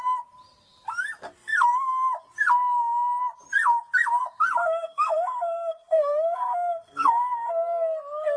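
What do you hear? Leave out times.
Wolf pups howling: long, wavering howls, often two voices at once, one higher than the other, breaking off and starting again in short pieces.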